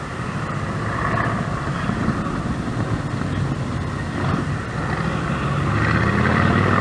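Wind and road noise picked up by a hat-mounted camera on a moving bicycle, a steady rumble that grows louder near the end.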